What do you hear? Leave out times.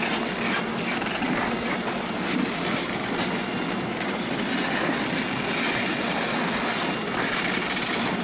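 A steady machine hum with a few faint whining tones.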